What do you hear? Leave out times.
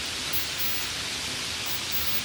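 Steady light rain: an even hiss, strongest in the upper range, with no separate drops standing out.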